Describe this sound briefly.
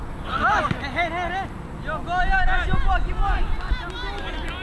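Players and coaches shouting on a soccer pitch.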